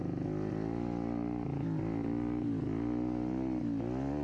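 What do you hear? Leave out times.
Small motorcycle engine running under riding load, revving up and down over and over as the throttle is worked, with steadier stretches in between.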